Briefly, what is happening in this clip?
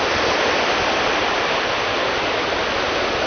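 Ocean surf washing on a beach: a steady rushing hiss that swells slightly now and then.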